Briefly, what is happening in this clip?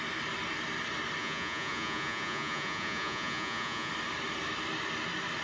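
Shop vacuum used for carbide dust extraction, running with a steady, even rushing noise.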